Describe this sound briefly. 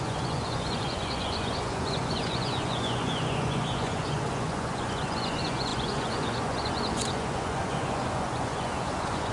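Small songbirds twittering and chirping in short bursts over a steady outdoor hiss, with a few sharp clicks.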